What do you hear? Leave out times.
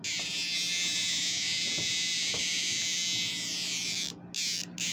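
Male superb dog-day cicada (Neotibicen superbus) calling.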